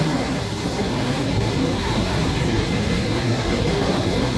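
Steady aircraft engine noise: a continuous low rumble and hiss with a faint high whine held at one pitch.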